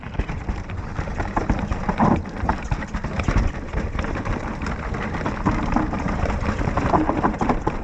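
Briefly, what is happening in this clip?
Mountain bike riding fast down a dirt forest trail, heard from a camera on the handlebars: a rough, constant rumble of tyres and frame over leaves, dirt and stones, broken by sharp knocks and rattles as the bike hits bumps.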